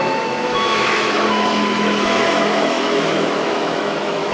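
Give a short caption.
KRL Commuter Line electric train running slowly round a curve: a steady rumble of wheels on rail, with several high, steady squealing tones from the wheels on the curve that come and go, and a few soft knocks over rail joints.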